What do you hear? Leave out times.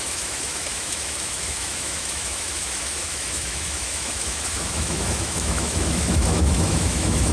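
Steady rain falling.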